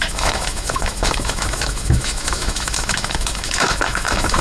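Light, irregular clicks and rustles of packaging being handled, with a denser cluster about four seconds in: the sticker sheet being unwrapped from its plastic.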